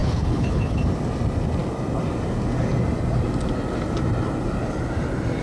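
Electric ducted fan of an FMS F-18 model jet flying at a distance: a steady, even rush of noise with a low rumble, easing off slightly about two seconds in.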